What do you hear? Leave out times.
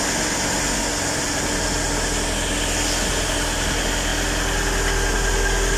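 Vehicle engine idling, a steady low hum with a faint constant tone over it.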